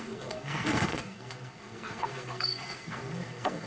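Dog whimpering faintly a few times, with a brief rustling scuffle about a second in.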